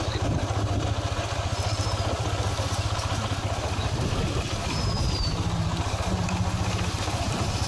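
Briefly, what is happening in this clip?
A small engine running steadily with a fast even pulse. A few faint bird chirps sound high above it.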